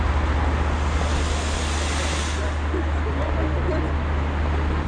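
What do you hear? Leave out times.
Outdoor promenade ambience.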